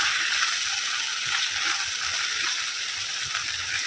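Sweet corn kernels with capsicum and onion sizzling in hot oil in a steel kadai: a steady, even hiss, with the corn being fried until crisp.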